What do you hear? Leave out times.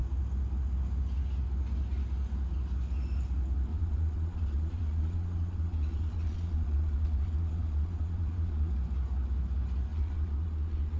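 Passenger coaches of a departing express train rolling past along a station platform: a steady low rumble of wheels on the rails, with a few faint clicks.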